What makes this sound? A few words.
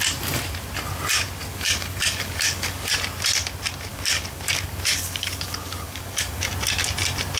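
plastic toy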